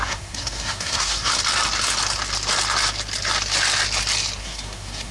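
Thin plastic wrapping crinkling and rustling as it is pulled off a stainless steel cocktail shaker. The sound is faint and dies down about four and a half seconds in.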